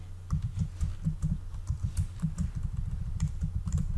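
Rapid, irregular computer keyboard keystrokes starting about half a second in, from typing a line of code, over a steady low hum.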